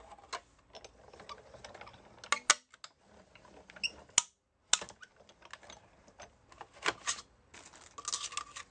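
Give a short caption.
Hand-cranked Sizzix Big Shot die-cutting machine feeding a die, cardstock and magnetic platform through its rollers, preceded by the clicks and rustles of the sandwich being handled.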